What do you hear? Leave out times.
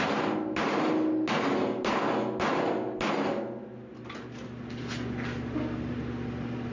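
Body hammer striking the bare steel lower fender of a 1970 Buick Wildcat, tapping out dents in the distorted sheet metal. One blow.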